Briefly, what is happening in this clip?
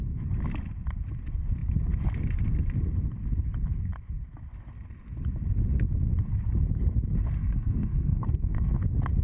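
Wind buffeting the camera microphone, mixed with tyre noise and rattles from a mountain bike riding fast down a dry dirt trail.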